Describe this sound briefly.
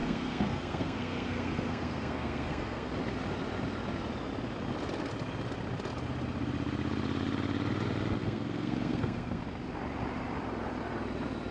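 Motorcycle engine running under way, its pitch rising and falling as the throttle is opened and eased off, over a steady rush of noise.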